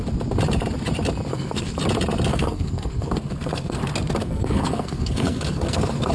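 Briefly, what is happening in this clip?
Miniature Seagrave-style fire truck driving over bumpy grass.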